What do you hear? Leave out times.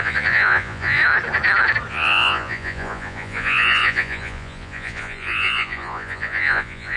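Frogs calling.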